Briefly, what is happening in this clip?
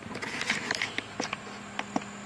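Handling noise of a camera being moved and carried.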